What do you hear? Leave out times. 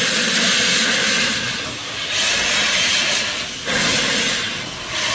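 Two-foot-gauge Bagnall-built steam locomotive working. First it runs with a thin high squeal from the wheels, fading away.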